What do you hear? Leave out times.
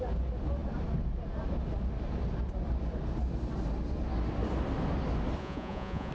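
Passenger train carriage running along the tracks, heard from inside.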